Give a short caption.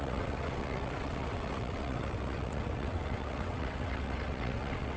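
Volvo semi truck's diesel engine idling steadily, a low, even drone.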